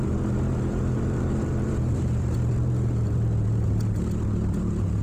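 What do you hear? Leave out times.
Yamaha MT-07's 689 cc parallel-twin engine running steadily at cruising speed, heard raw with no wind noise. Its note shifts a few times with the throttle.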